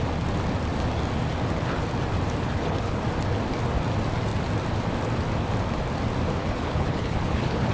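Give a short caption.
Steady ice rain falling, an even patter of fine drops with a low rumble underneath.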